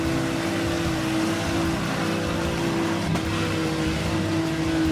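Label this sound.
car engine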